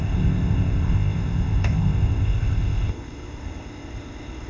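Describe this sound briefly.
Metal spoon clinking against glass as whipped dalgona coffee foam is spooned onto milk.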